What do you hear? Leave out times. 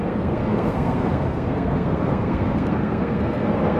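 Iguazu Falls at the Devil's Throat: a steady, loud rush of falling water.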